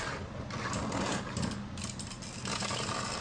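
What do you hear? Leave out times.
Two Beyblade spinning tops, one a custom 3D-printed Aero Knight MS, battling in a clear plastic stadium.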